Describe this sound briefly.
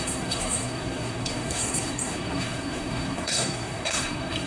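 Fork clinking against a plate while eating: faint scattered ticks.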